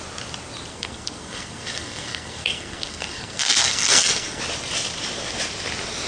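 Plastic shopping bag rustling and crinkling in two short bursts a little over three seconds in, with a single light click shortly before; otherwise faint room tone.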